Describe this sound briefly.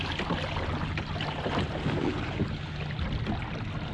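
Electric trolling motor on a kayak running with a steady low hum, with water splashing against the hull and wind on the microphone.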